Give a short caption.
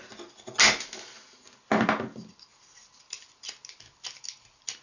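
Irregular metallic clinks, taps and scrapes of a rusty pocket knife being taken apart by hand: its steel liners, pins and a steel pry rod knock against each other and a wooden workbench. A few clinks ring briefly.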